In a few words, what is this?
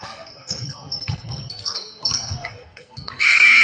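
basketball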